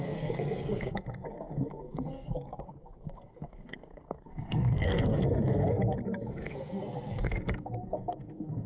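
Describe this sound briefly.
Scuba diver's breathing heard underwater.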